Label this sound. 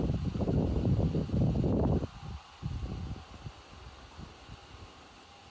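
wind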